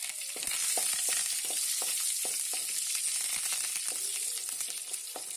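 Curry leaves and garlic sizzling in hot oil in a metal kadai as a tempering: a steady hiss with frequent sharp crackles and pops as the moisture in the fresh leaves spits in the oil.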